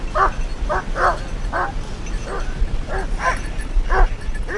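Hunting dog barking in a quick string of short yelps, about two a second, on a wild boar hunt.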